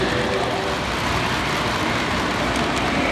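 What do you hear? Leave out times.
Model train running on the layout track.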